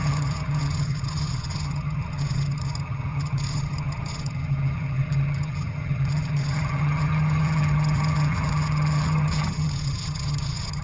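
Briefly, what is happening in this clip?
A vehicle's engine running steadily while driving on a dirt track, with rumble from the road.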